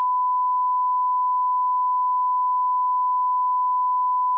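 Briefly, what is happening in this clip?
Continuous 1 kHz sine-wave test tone, a steady pure beep at constant level: the line-up tone that goes with colour bars.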